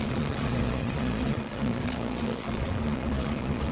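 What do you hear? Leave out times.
A steady machine hum holding one even tone over a background hiss, with a few faint clicks.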